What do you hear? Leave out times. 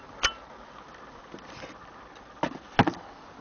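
A few sharp clicks and knocks from handling an antique Willcox & Gibbs sewing machine, over a faint steady hiss.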